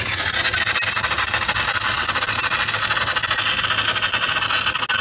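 Compressed-air applicator gun spraying U-Pol Gravitex stone chip underbody coating: a loud, steady hiss of air and sprayed coating that stops abruptly at the end as the trigger is released.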